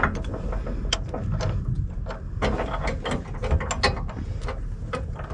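Caravan safety chain being fitted to a tow bar: steel chain links and fittings clinking, with irregular small clicks and taps.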